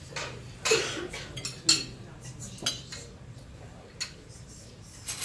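Scattered clinks and knocks of small hard objects, the sharpest about a half, one and a half and two and a half seconds in and a quick cluster near the end, over a steady low room hum.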